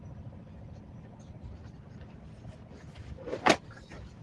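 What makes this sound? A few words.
knock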